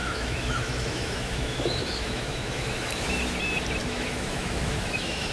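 Outdoor ambience: scattered short bird chirps over a steady low background hum.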